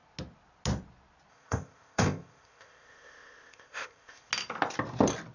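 Center punch being struck to mark a bolt-hole position on a cast-iron steam engine cylinder casting: a series of sharp metallic taps, a few spaced out at first and then several in quick succession near the end.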